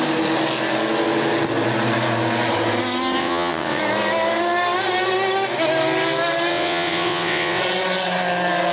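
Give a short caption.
American Le Mans Series race cars' engines heard from trackside, rising and falling in pitch through the gears as they accelerate and brake past, several cars overlapping at once.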